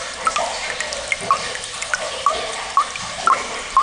Volmerange-les-Mines, France - Into the mine
Into the underground mine, there's often this ambience with soft water flowing from everywhere. We are here in an extremely hard to reach underground mine, called mine Kraemer.